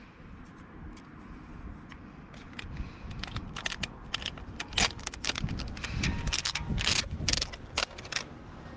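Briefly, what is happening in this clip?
Clear tape being pulled off a handheld dispenser roll and wrapped around a trailer tongue over a side marker light.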